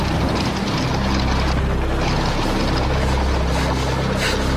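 Steady low drone of a propeller aircraft's piston engine, with a couple of short crackles near the end.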